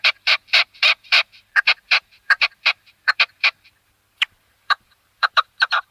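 Red-legged partridge calling: a run of short, harsh chuck notes, about three a second at first, then coming in pairs and thinning to scattered notes with pauses of up to a second, with a quick cluster near the end.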